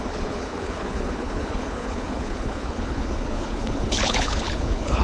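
Wind rumbling on the microphone over water lapping among shoreline rocks, with a short splash about three and a half seconds in.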